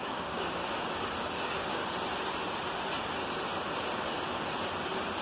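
Heavy rain pouring down in a thunderstorm, a dense steady hiss of water on the ground and surfaces that dips briefly near the end.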